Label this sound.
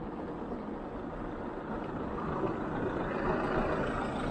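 bicycle riding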